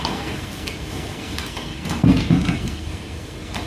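A sharp knock about two seconds in, followed by a few lighter knocks: hard plastic banging on a baby walker.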